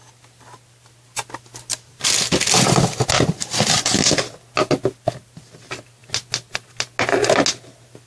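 Handling noise from a plastic Wi-Fi router with four antennas being turned over and set down on a floor, then its plug-in power adapter and cord laid beside it: rustling and scraping, a few sharp clicks, and a last short clatter near the end.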